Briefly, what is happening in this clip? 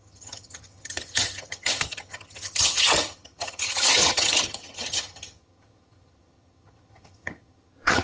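Thin plastic zip bag rustling in scattered light crinkles and clicks.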